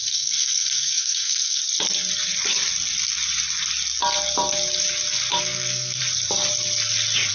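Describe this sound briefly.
Sliced onions sizzling steadily in hot oil in a wok.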